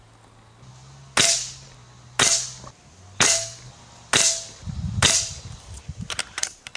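Gare Falcon regulated PCP air rifle firing five shots, one about every second, each a sharp crack. A few light clicks follow after the last shot.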